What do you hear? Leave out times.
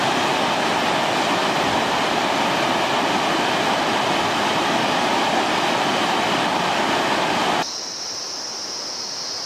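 Mountain river rapids rushing steadily over boulders.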